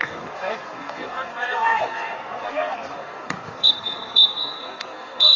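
Referee's whistle blown for full time: two short blasts about three and a half seconds in, then a long, loud blast near the end.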